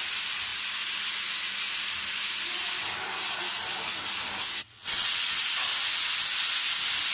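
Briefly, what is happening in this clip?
Pressure cooker venting steam in a loud, steady hiss, with a few brief breaks.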